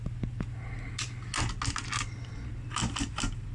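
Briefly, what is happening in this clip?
Sharp clicks and light rattles of hard plastic trim parts being handled and fitted on an oscilloscope's case.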